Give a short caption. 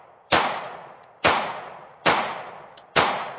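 Sixteen 9mm pistol shots from a Gen 4 Glock 26, each ringing out briefly.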